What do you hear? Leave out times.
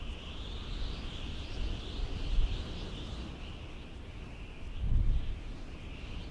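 Outdoor hillside ambience: a continuous high, wavering chirping chorus of small wildlife, with low gusts of wind buffeting the microphone.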